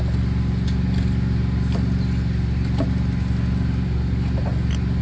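Steady low mechanical hum with a few faint, scattered ticks.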